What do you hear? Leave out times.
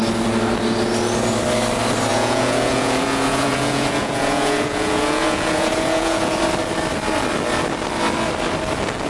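Inside the cabin of a Pro3 BMW E30 race car, its straight-six engine pulls hard under acceleration.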